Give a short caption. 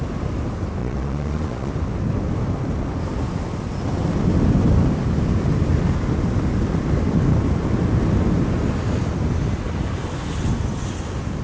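A car driving along town streets: a loud, steady rumble of road and wind noise with wind buffeting the microphone.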